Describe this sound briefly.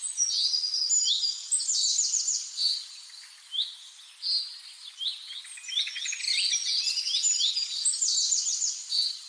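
Small birds chirping and twittering: a steady run of quick high chirps and short trills, faint, with no other sound under it.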